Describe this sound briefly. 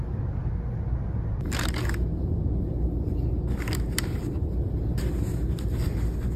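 Intermittent rustling and crinkling of packaging as a gift box, its ribbon and a cotton dust bag are handled and opened, with a few light clicks.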